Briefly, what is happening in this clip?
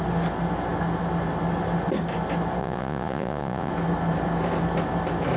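Small objects handled and set down on a desk: a few light clicks and knocks.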